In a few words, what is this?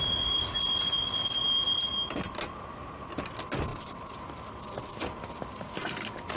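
car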